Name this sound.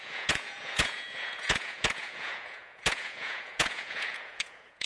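pistol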